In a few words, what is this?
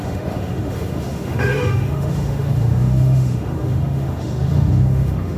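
street traffic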